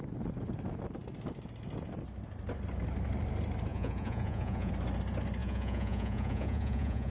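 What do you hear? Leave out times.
Dune buggy engine running loud as the buggy drives along.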